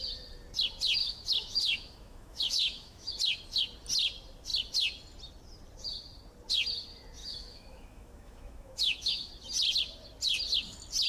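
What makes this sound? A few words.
bird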